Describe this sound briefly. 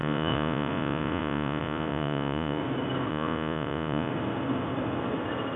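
Honda NSR 150 RR's single-cylinder two-stroke engine running at a steady cruise while riding, mixed with wind and road noise.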